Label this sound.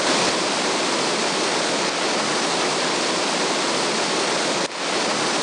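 waterfall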